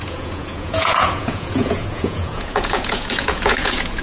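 A single sharp knock about a second in, then a spoon stirring ice cubes in a bowl of juice, heard as a quick run of light clinks and clicks.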